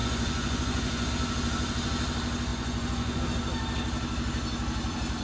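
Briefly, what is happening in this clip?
Bandsaw running steadily while its blade rips soft albasia (sengon) wood. A high hiss swells and falls back several times as the blade enters and leaves each cut.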